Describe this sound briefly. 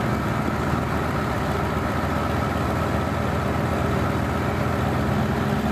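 Diesel pickup truck engine idling steadily while hooked to the pulling sled, not yet pulling.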